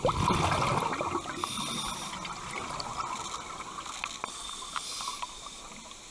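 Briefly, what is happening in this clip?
Scuba diver breathing through a regulator, heard underwater.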